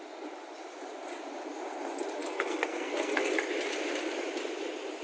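Tram passing on street tracks, its wheels clicking over the rails; the noise swells to its loudest about halfway through and then fades.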